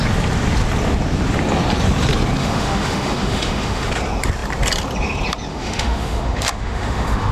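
Wind buffeting the microphone: a loud, steady low rumble, with a few sharp clicks in the second half.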